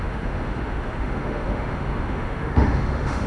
Antonigasse, Wien, Austria - Morning in Antonigasse
Drummer is practicing.